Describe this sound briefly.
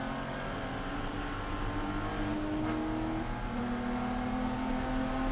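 BMW E46 race car's straight-six engine heard from inside the stripped cockpit, pulling under full throttle with its pitch climbing.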